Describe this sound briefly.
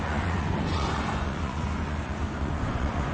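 Steady roadside traffic noise: a low rumble of vehicles passing on the highway.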